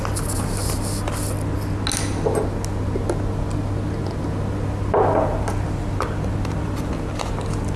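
Light clicks and knocks from a carton of coconut water and a ceramic mug being handled: its plastic screw cap twisted off and back on, and the carton or mug set down, with the loudest knock about four and a half seconds in.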